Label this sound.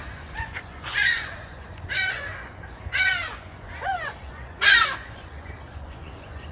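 gull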